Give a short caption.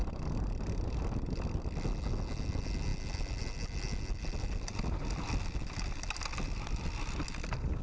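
Steady rumble of a cyclocross bike's tyres on a forest trail, heard through heavy wind noise on a handlebar-mounted camera's microphone, with scattered short rattles and knocks from bumps in the trail.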